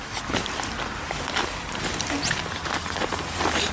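A toddler moving about inside a tent: soft rustling with scattered light knocks and taps, spread out over a few seconds.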